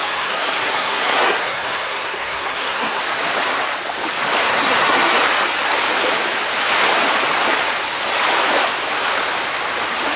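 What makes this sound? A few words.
ocean waves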